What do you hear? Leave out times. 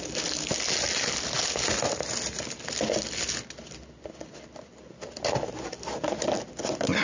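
Plastic wrapping and packaging crinkling and tearing as a toy blind box is opened by hand, in uneven bursts with a few short pauses.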